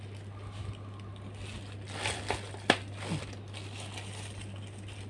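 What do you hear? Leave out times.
Clear plastic packaging crinkling and rustling as it is handled, with a few sharp clicks and knocks, over a steady low hum.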